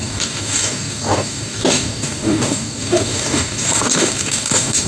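A long oil palm harvesting pole knocking and scraping among the palm's fronds: one sharp knock about one and a half seconds in, then a run of crackling rustles and clicks as the blade works in the crown.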